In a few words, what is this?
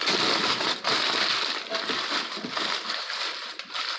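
aluminium foil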